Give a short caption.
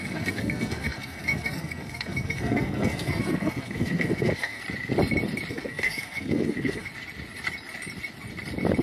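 Draft horses pulling a plow through soil: irregular hoof falls and plow noise, with metal clinking from the harness and plow.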